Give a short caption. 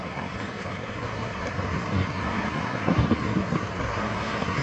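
Large diesel forklift's engine running as it drives.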